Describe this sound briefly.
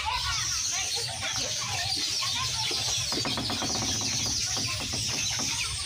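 A large flock of young broiler chickens cheeping and clucking in a continuous chatter.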